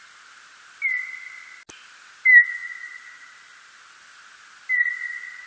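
Birdlike noctule bat calls, slowed down into hearing range. Three whistle-like notes, the middle one loudest: each opens with a quick downward sweep, then holds a steady tone that fades away over about a second, over a faint hiss.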